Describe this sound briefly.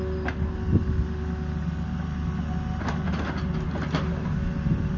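Mini excavator engine running steadily, with scattered clanks and knocks as the bucket scrapes and digs through soil.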